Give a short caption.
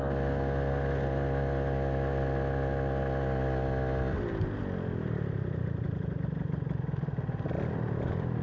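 Yamaha SS Y110 two-stroke motorcycle engine running under way, its pitch rising and falling with the throttle.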